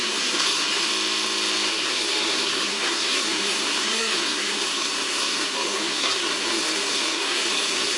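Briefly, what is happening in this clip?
Caterpillar 318B hydraulic excavator's diesel engine running steadily under working load, its pitch wavering as the hydraulics swing the boom and bucket to load a dump truck.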